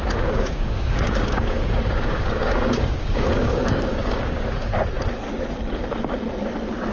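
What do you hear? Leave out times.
Wind buffeting the microphone over the rumble and rattle of a Norco Sight full-suspension mountain bike's tyres and frame on a fast, rough dirt singletrack descent, with scattered clicks and a few brief lulls.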